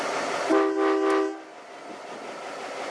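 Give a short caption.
An EMD SW1500 switcher locomotive's diesel engine runs as it and its freight cars roll past on the track.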